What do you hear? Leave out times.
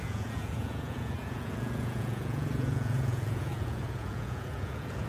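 Road traffic heard while driving through city streets.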